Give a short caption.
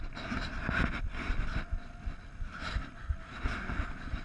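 Irregular sharp clicks, knocks and scuffs from an airsoft player moving through a building with a chest-mounted camera: footsteps on a debris-strewn floor and gear knocking and rubbing close to the microphone, with faint voices in the background.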